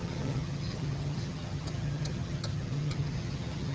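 A metal spoon clicking and scraping against a plastic plate, several sharp light clicks, over a steady low rumble of road traffic.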